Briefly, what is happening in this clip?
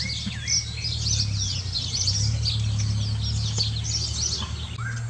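Many small birds chirping quickly and continuously in a dense chorus.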